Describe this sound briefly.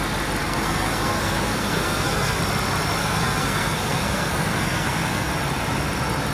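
Ford SVT Lightning's 5.4-litre supercharged V8 idling steadily through its Borla muffler, a low, even rumble.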